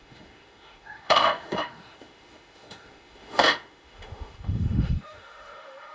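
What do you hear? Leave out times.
Dishes and utensils clattering: a few sharp knocks.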